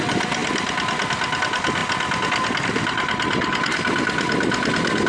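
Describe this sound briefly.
Single-cylinder diesel engine of a two-wheel walking tractor running steadily under load, knocking as it drives its cage wheels through flooded mud.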